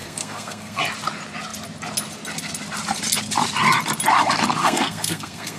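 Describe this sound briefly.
Dogs vocalising as they play, a white German Shepherd and a small dog.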